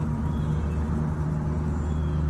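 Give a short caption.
A steady low mechanical hum, like a motor running.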